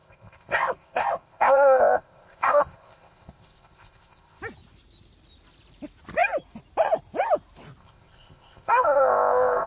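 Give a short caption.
Two hounds baying while running: a quick string of short chop barks, a lull.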